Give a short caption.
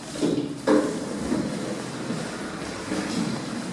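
KONE EcoDisc lift arriving and its sliding car doors opening.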